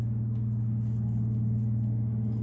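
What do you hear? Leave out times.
Steady low drone of a motorboat engine, an unchanging hum. Patches of hiss come and go.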